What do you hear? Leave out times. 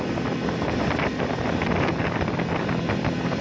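Twin Yamaha 200 hp four-stroke outboard motors running at speed, a steady engine drone under the rush of spray and wind on the microphone.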